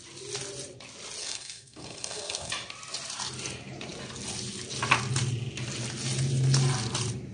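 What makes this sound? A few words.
hand mixing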